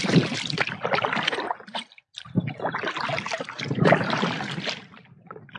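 Paddle strokes in lake water: splashing and water trickling off the paddle blade in two long bouts of about two to three seconds each, then fainter near the end.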